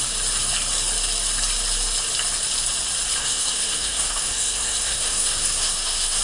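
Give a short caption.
A steady high hiss with a faint, uneven low rumble, from the soundtrack of a phone video of the night sky played back on a computer.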